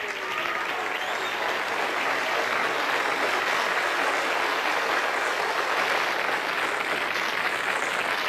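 Audience applauding and cheering, with a few shouts and whoops over the steady clapping.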